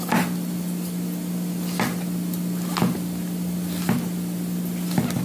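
Kitchen knife slicing button mushrooms on a plastic cutting board: about five sharp knocks, roughly a second apart, as the blade goes through and meets the board, over a steady low hum.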